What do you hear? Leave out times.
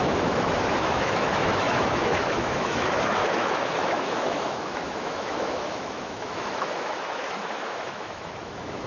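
Ocean waves breaking and washing ashore, the hiss of surf swelling and fading in slow surges.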